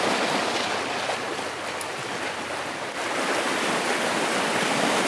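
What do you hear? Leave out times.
Sea waves washing over the rocks of a rocky shore, a steady wash that swells and eases in a few long surges.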